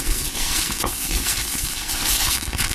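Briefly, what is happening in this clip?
Cellophane wrapper on a pack of patterned paper crinkling while the sheets are slid and tapped into place, with a few sharp clicks.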